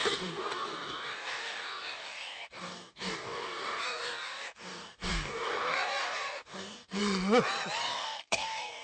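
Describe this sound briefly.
A man's exaggerated comic coughing fit.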